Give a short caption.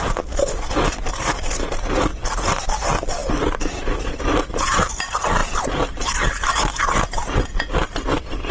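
Close-miked crunching and chewing of mouthfuls of freezer frost, a dense run of crisp, irregular crackles that goes on without a break.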